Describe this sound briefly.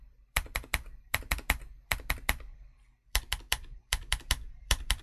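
Typing on a WK870 tenkeyless mechanical keyboard with stock Gazzew U4Tx tactile switches and Cherry-profile PBT keycaps: runs of quick keystrokes with short pauses between them.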